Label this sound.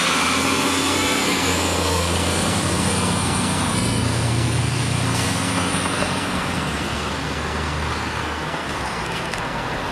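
bus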